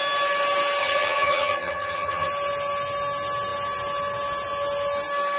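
The two 800 W spindles of a mini CNC router whine steadily on fixed high tones. The stepper-driven gantry carries them as the bits mill a wooden board, and a rougher cutting noise rises and falls beneath the whine.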